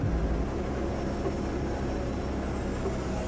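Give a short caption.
Westland Scout helicopter's Rolls-Royce Nimbus turboshaft engine running with a steady low hum and a high whine.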